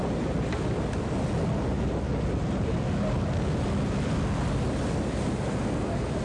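Scarab 38 KV offshore powerboat running at speed: a loud, steady engine note mixed with water rush and wind on the microphone.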